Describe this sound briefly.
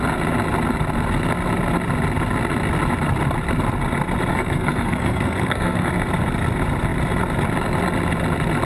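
Polaris RZR side-by-side driving over a dirt and gravel track, heard from its bumper: a loud, steady din of engine and tyre noise.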